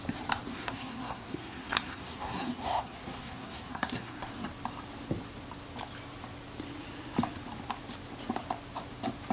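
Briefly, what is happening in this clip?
Small handling sounds of fingers pressing and rubbing a leather camera covering down onto a metal camera body: scattered soft clicks and rubs.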